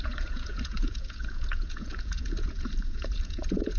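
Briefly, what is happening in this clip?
Underwater sound picked up by a camera held below the surface on a reef.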